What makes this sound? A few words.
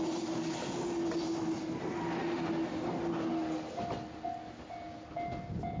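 level crossing, train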